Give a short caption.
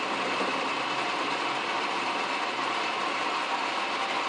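Metal lathe running steadily while a cutter in its chuck mills a metal block clamped in a milling attachment on the cross slide. The machinist thinks the cut may be a little on the large side.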